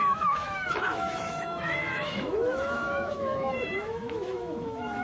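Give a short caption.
Many cats meowing at once, their calls overlapping and rising and falling at different pitches: a crowd of hungry cats calling as food dishes are put out.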